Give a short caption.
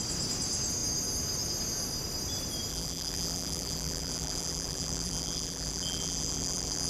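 Night chorus of crickets and other insects: several steady high-pitched trills layered together.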